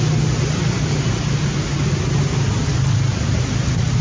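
Steady outdoor background noise, an even hiss over a low hum, with no distinct calls or knocks.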